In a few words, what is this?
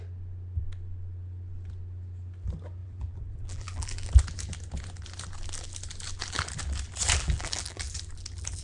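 card pack wrapper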